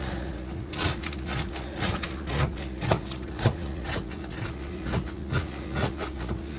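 Knife sawing back and forth through a cheese-and-bacon-crusted loaf of quick bread on a wooden cutting board: a run of short scraping strokes, about two a second, that stops shortly before the end.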